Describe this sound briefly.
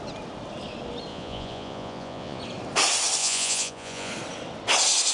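Steady outdoor background noise, broken by two loud hissing sounds.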